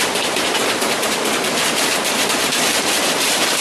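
Hands patting and pressing a wet wool felt heart on bubble wrap: faint, quick, irregular soft pats and clicks.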